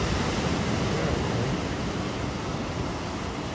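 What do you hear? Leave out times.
Ocean surf breaking and washing up over shoreline rocks and sand: a steady rushing noise.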